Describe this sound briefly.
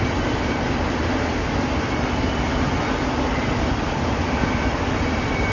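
Double-stack container cars of a freight train rolling by, a steady rumble of steel wheels on rail, with faint high tones coming and going above it.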